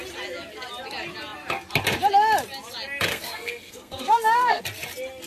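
Voices talking and exclaiming, with two sharp knocks about one and a half and three seconds in.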